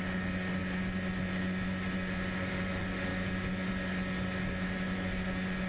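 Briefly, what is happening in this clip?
A 1991 Johnson 9.9 hp two-cylinder two-stroke outboard running steadily at speed, pushing a small aluminium boat, with water rushing along the hull.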